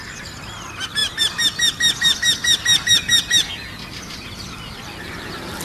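Eurasian wryneck calling: a quick series of about thirteen repeated, evenly spaced notes, about five a second. The series starts about half a second in and lasts about two and a half seconds.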